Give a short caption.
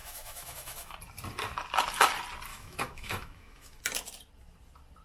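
Scratchy rustling with a handful of sharp clicks and taps, as things are handled in a small room.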